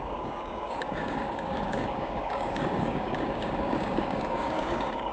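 1/10-scale RC crawler's 550-size electric motor and gearbox whirring under load as it climbs a rutted dirt gully, with scattered small ticks from the tyres on the dry clods.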